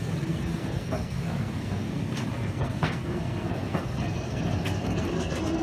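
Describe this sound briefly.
Calico Mine Train cars rolling on their track: a steady low rumble of wheels.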